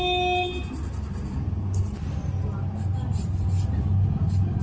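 Pencil sketching on paper: a series of short scratchy strokes as lines are drawn. A steady tone sounds in the first second and then stops.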